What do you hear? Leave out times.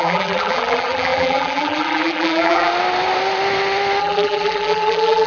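Zipline trolley's pulley wheels running along the steel cable.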